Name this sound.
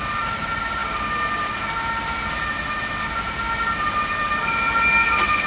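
siren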